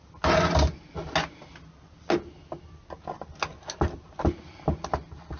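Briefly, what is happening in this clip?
Sharp metal clicks and knocks as a screwdriver and a Samsung 3.5-inch hard drive are handled on a wooden bench.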